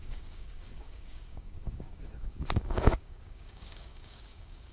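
Rustling and scuffing against fabric, with a short burst of knocks about three seconds in, softer after that.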